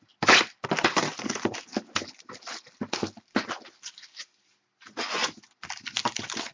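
Packaging of a trading-card box being handled and opened: plastic wrap crackling, with cardboard scraping and knocking, in irregular bursts. There is a short break about four and a half seconds in.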